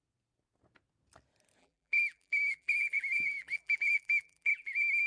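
Small plastic whistle blown in a quick string of short toots, then one longer held blast near the end.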